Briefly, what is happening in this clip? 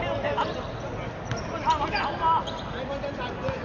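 A football being kicked and struck on an artificial-turf pitch, sharp thuds scattered through, over players' shouts and calls.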